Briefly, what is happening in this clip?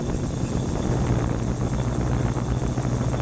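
Multirotor drone's electric motors and 15x5.5 propellers running steadily in flight, heard from a camera on the frame: a constant low hum under a high whine.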